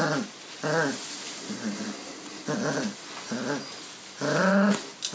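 Irish terrier puppy play-growling while tugging on a toy, in short repeated growls about one a second, the loudest near the end.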